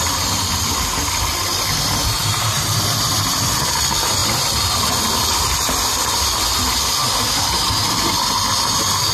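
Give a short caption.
Hornby 9F 2-10-0 model locomotive running on its track.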